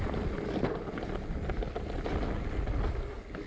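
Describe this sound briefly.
Wind buffeting the microphone and a mountain bike's tyres and frame rattling over a rough, rocky downhill trail. There is a steady rumble with a few sharper knocks.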